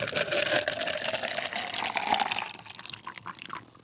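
Liquid poured into a cup, the tone rising as the cup fills. It fades out about two and a half seconds in, leaving a few faint drips.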